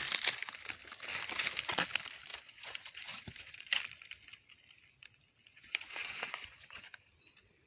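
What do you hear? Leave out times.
Dry leaves and brush crackling and rustling as someone pushes through forest undergrowth.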